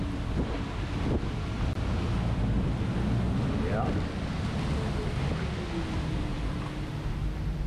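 Strong storm wind gusting over the microphone in a steady rumble, with driving rain and wind-whipped chop on the water.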